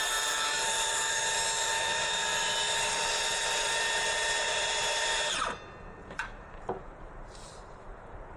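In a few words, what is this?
drill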